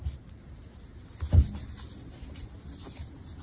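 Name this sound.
crochet hook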